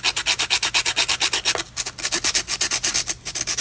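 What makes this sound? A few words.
sandpaper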